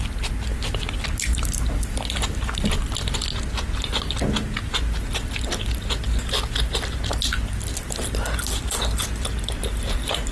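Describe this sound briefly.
Close-miked chewing and wet mouth sounds of a person eating creamy rose-sauce shrimp spaghetti.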